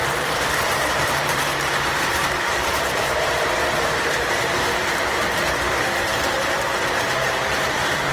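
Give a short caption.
Model electric train running on its track, a steady rolling rumble of wheels and motor hum with faint clicking over the rail joints.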